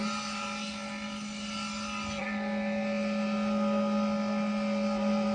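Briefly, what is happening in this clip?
Concrete mixer pump machine running: a loud, steady mechanical hum with a strong low tone.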